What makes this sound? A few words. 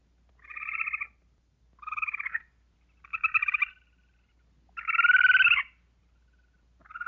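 animal call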